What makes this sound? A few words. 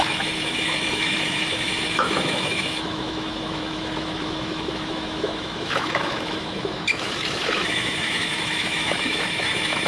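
blender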